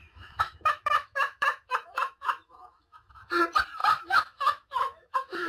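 A person's rapid, high-pitched staccato laughter in short bursts, about four to five a second, easing off around two and a half seconds in and then picking up again.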